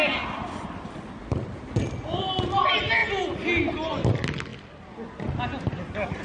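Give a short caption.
Footballs being kicked during five-a-side play.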